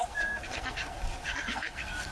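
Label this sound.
duck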